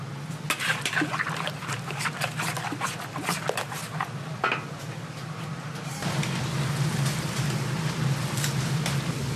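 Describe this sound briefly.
Metal spatula and fork scraping and clattering against a cast-iron gamasot cauldron as sweet sauce is stirred and fried chicken is tossed in it.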